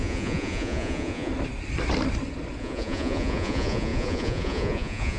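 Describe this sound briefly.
Wind rushing over an action-camera microphone while a mountain bike rolls over a dirt-jump line, tyres running on dirt.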